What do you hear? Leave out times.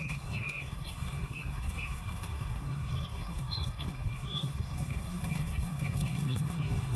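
Bamboo being chopped with a blade.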